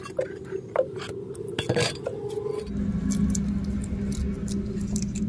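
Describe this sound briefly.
A few sharp clicks and clinks.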